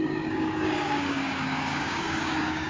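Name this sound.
motorboat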